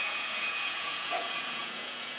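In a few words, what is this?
bandsaw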